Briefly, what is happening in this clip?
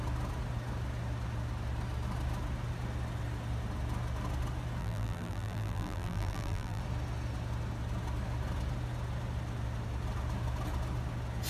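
Class 37 diesel locomotive's English Electric V12 engine idling with a steady deep hum.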